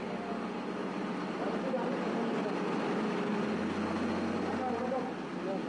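Truck-mounted borewell drilling rig running: a steady mechanical din that grows louder about one and a half seconds in and eases near the end.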